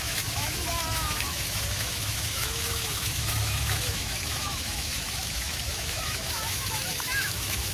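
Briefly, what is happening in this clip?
Ground-level fountain jets of a splash pad spraying and splashing steadily onto wet paving. Many children's voices call and shout over the water throughout.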